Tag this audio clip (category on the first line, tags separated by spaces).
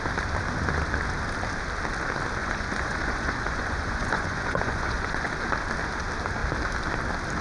Soundscapes > Nature
field-recording raspberry-pi sound-installation Dendrophone weather-data data-to-sound artistic-intervention phenological-recording natural-soundscape modified-soundscape alice-holt-forest nature soundscape